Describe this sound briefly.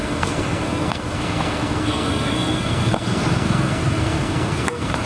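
Sharp knocks of balls being struck by a tennis racket and a cricket bat.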